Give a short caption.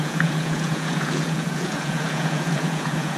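Jet ski and small boat engines running out on the water, a steady drone.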